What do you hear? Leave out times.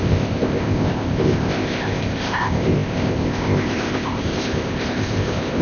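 Freight cars rolling past close by: a steady rumble of steel wheels on rail with a repeated clickety-clack as the wheelsets pass.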